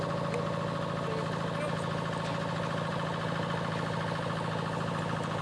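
A steady low buzzing hum that holds the same pitch and level throughout.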